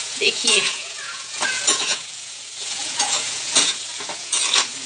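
A metal spoon stirring chicken momo filling in a non-stick frying pan, with irregular scrapes and knocks against the pan over a soft sizzle of the wet mix cooking on the heat.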